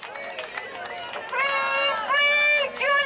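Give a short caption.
Rally crowd chanting, led by one loud, high-pitched voice close to the microphone, in long held syllables.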